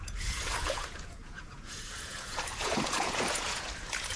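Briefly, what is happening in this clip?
Water splashing as a hooked smallmouth bass thrashes at the surface while being landed, in uneven bursts.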